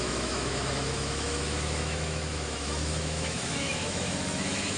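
Volvo B7LA bus's six-cylinder diesel engine running under way, heard from inside the passenger saloon: a steady low drone whose pitch steps up and down a couple of times, over constant road noise.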